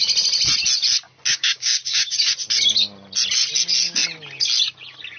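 Budgerigars chattering in dense runs of rapid, high chirps, with short pauses about a second in and near four and a half seconds in.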